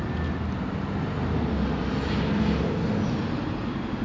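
Low, steady engine rumble, swelling slightly around the middle.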